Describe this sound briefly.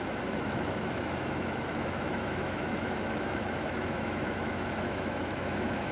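Heavy diesel machinery engines running steadily at close range, a continuous loud mechanical drone with a low hum.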